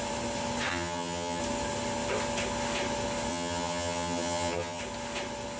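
A steady electrical hum over room hiss, broken by a few faint clicks, the sharpest just before the end.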